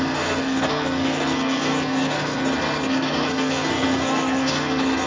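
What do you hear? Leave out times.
Benchtop scroll saw running, its reciprocating blade cutting through a block of foam with a steady buzzing hum.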